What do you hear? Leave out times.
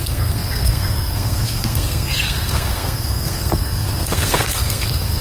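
Outdoor ambience: a steady high-pitched insect drone over a low rumble, with scattered short rustles and clicks.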